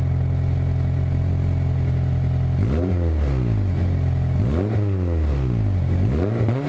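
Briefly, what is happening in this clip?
Acura RSX's 2.0-litre four-cylinder engine through a GReddy 70 mm full titanium exhaust with no resonator, idling steadily.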